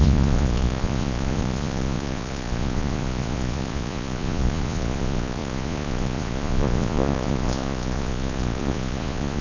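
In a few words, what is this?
thunderstorm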